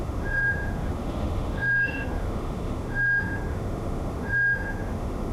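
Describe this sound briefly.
Bird dog's beeper collar in point mode.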